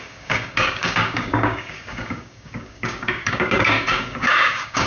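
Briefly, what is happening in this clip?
Cast-iron and steel parts of a woodworking vise clanking and scraping as the jaw's guide rods and lead screw are slid back through the body during reassembly. The knocks and rubs are irregular.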